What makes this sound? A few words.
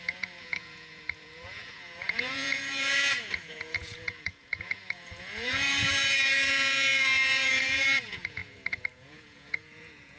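snowmobile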